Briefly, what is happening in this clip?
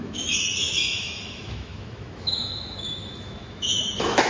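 A squash rally.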